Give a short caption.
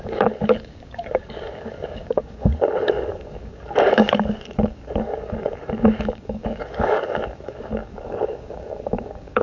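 A person wading in sandals through a shallow pebbly riverbed, heard from just under the water.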